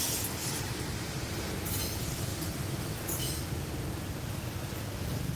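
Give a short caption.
Diesel special express passenger train of the State Railway of Thailand passing close by at a level crossing.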